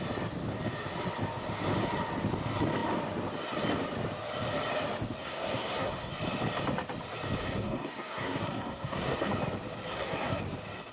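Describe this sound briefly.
Container freight train passing close by at speed: a loud, steady rumble and clatter of the wagons' wheels on the rails, with a high-pitched metallic squeal from the wheels on top.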